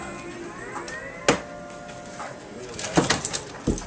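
A cat's drawn-out meow that rises in pitch and is held for about two seconds, with a few sharp knocks around it.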